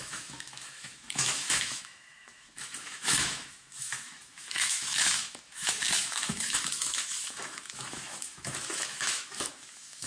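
Packing tape and plastic wrap on a cardboard box crinkling and rustling as the box is handled and turned, with short sharp rustles and bumps scattered throughout.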